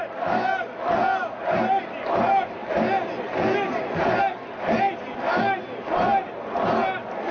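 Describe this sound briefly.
Stadium crowd cheering and whooping.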